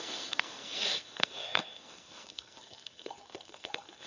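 Liquid poured from a stainless steel vacuum flask into its metal cup: a faint trickle with a few small knocks of metal.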